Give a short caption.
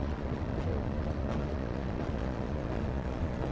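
Empty covered hopper cars of a grain train rolling past at close range, wheels clacking over the rail joints in a steady rattle.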